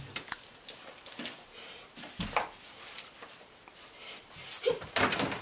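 Scattered light knocks, taps and rustles in a small room, with a denser run of clicks about four and a half seconds in.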